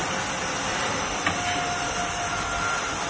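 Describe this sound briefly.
Steady hiss from the stove under a pot of chicken curry that has just had water added and is not yet boiling.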